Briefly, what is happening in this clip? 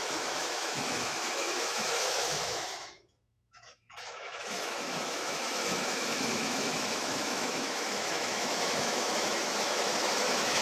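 Lionel toy steam freight train running on tinplate tubular track: a steady whirring of the locomotive's electric motor and the wheels rolling on the rails, with a few faint ticks.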